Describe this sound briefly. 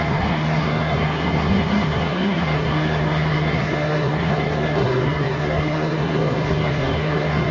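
Kubota compact tractor's diesel engine running steadily under load, with the PTO-driven rotary brush cutter spinning behind it.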